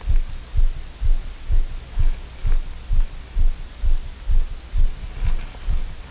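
Footsteps walking through grass, heard as steady dull low thumps about twice a second, with a faint swish of grass near the end.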